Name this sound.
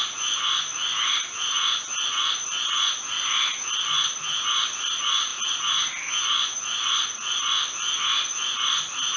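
frog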